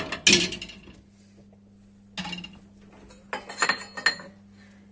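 A glass pot lid clinking and clattering as it is lifted off a steel cooking pot and set down, then a few more clinks of a stainless steel ladle against the cookware.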